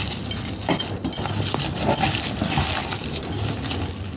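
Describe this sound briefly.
A hand kneading a soft vegetable mash in a stainless steel bowl: quiet squishing with irregular light clicks and clinks against the metal.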